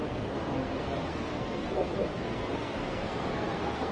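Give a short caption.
Sea waves washing onto a sandy beach in a steady, unbroken rush, with some wind buffeting the microphone.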